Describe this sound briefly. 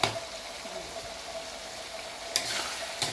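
Shrimp, chicken liver and gizzard frying in red chili sambal in a pan while being stirred: a steady sizzle with frequent short clicks and scrapes of the stirring utensil against the pan.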